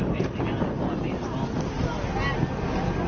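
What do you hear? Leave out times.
Wind buffeting the microphone over the steady running noise of a boat, with faint voices in the background.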